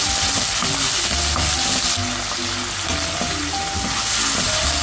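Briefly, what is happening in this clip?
Garlic scapes sizzling as they stir-fry in hot vegetable oil in a wok, with a wooden spatula clicking and scraping against the pan.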